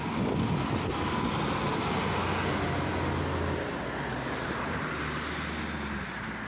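Road traffic passing close by: a fire engine drives past, loudest about half a second in, followed by the steady low drone of vehicle engines.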